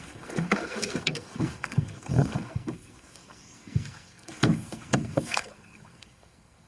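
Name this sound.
fish splashing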